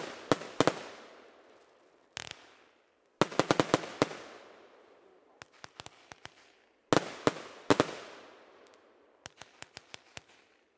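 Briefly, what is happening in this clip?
25 mm Evolution Firework NOVA compound firework cake firing shot after shot.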